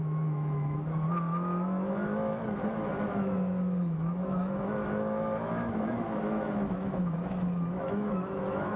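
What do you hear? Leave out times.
Competition car's engine heard from inside the cabin, revving hard.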